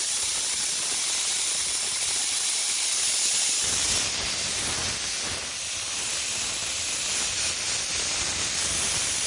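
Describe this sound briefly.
Pressure-pot sandblaster nozzle blasting abrasive against a steel truck fender.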